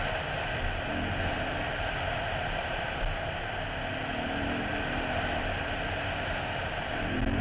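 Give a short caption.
Dirt bike engine running at speed, its note climbing and dropping again and again as the throttle opens and closes, under heavy wind rush on a helmet-mounted camera.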